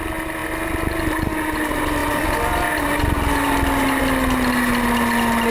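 Sport bike's engine running hard on track, its note sliding slowly lower, with wind rushing past.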